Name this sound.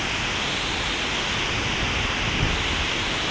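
river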